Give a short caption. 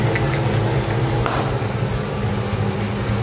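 Chopped onions sizzling in oil in a non-stick frying pan, stirred and scraped with a spatula, with frequent short scrapes and taps. A steady low hum runs underneath.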